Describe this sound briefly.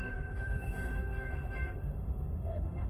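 Diesel locomotives of an approaching freight train rumbling steadily in the distance.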